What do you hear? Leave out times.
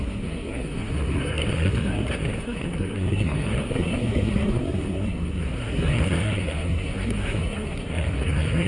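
Wind buffeting a mountain biker's camera microphone at speed, mixed with tyres rolling over a dry dirt and gravel trail and the bike rattling over bumps.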